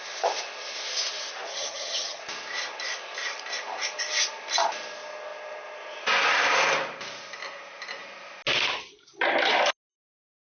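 Damp, granular soil crumbling and rustling as gloved hands dig through it and pull a scale-model car body free, with many small scrapes and crunches. About six seconds in, a louder shower of soil runs off as the body is lifted.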